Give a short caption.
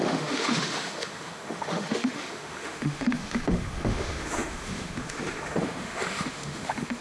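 Canoe paddle strokes through calm water: irregular dips and splashes of the blade, with light knocks and drips between strokes.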